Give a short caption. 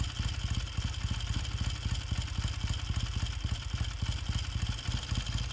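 Freshly rebuilt 1969 Triumph T100C's 500 cc parallel-twin engine idling steadily after a cold start, its firing beat even throughout.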